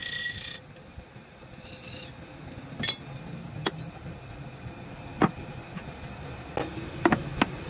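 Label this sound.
woodworking tool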